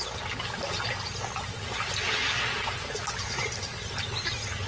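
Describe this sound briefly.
Impala drinking at the water's edge: soft lapping and trickling water with small scattered clicks.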